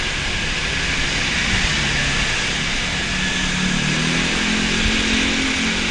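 Street traffic of cars, scooters and buses: a steady hiss of passing vehicles, with an engine's hum rising a little in pitch and then fading over the middle few seconds as a vehicle goes by.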